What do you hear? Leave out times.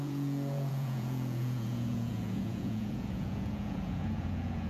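Turbocharged JZ inline-six engine in a Nissan S13 running on a chassis dyno.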